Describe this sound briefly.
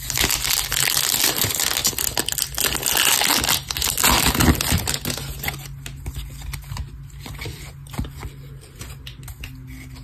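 Foil trading-card pack wrapper torn open and crinkled.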